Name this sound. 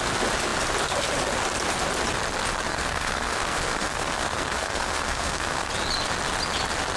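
rain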